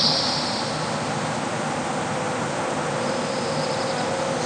Birds and ambiance
Forest near a town. The bird sounds from the forst combine with the ambiance of the town.